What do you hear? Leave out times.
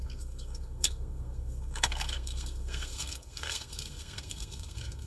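Close-up chewing of crunchy food, with scattered sharp crunches and crackles between stretches of quieter chewing.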